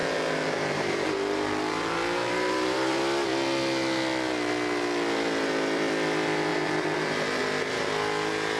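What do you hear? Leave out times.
Ducati 848's L-twin engine under way, its pitch rising and falling again and again as the bike accelerates and slows through the bends, over a steady rush of wind.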